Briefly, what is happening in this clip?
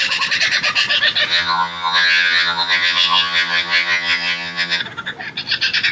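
Birds calling.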